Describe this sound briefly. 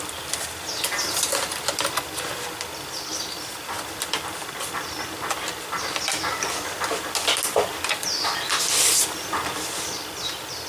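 Hands handling the plastic chassis and cables of an opened laptop: scattered light clicks, taps and rustles.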